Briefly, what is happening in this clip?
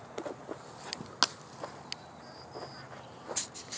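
Footsteps of someone walking over dry grass and dirt clods, irregular steps and scuffs.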